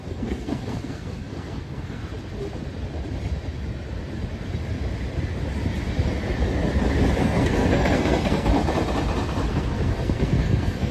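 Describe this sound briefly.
Freight cars of a long manifest train, boxcars and tank cars, rolling past at speed: a continuous loud rumble of steel wheels on rail with a clickety-clack of wheels over the rail joints.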